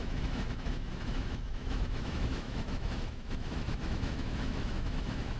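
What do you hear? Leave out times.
Steady low rumble of wind buffeting the microphone, over water churning from a passing paddle steamer's stern paddlewheel.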